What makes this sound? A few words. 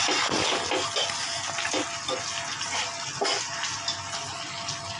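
spoon in pot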